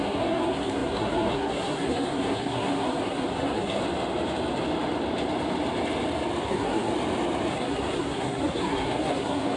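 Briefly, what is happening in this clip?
Tractor-PTO-driven paddy thresher running steadily under load as rice bundles are fed in, its threshing drum and sieves making a loud, continuous mechanical din over the Mahindra tractor's engine.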